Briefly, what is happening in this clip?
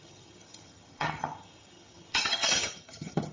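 Table knife scraping butter across crisp, dry toast in short repeated strokes, coming in runs with pauses between them.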